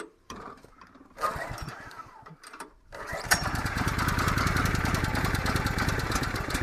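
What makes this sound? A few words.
sawmill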